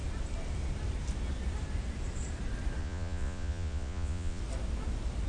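Steady low rumble of background noise, with a few faint high clicks.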